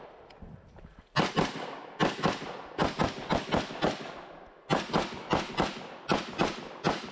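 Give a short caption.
Strings of fast semi-automatic rifle shots fired close to the microphone, five to seven shots in quick succession per string, in five strings with short pauses between them.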